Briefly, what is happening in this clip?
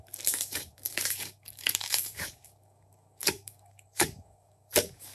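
Glossy slime being squeezed, folded and stretched by hand. It makes quick runs of sharp wet clicks and crackling pops as trapped air bursts, with a few short pauses between handfuls.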